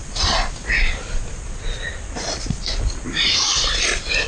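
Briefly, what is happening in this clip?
Soft, irregular crunches and scrapes of boots stepping down a steep slope of old, firm snow.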